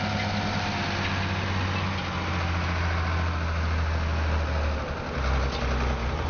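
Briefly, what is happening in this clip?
Ford 7810 Generation III's six-cylinder diesel engine running steadily under heavy load as it pulls three-tonne trailed offset discs through hard, dry stubble.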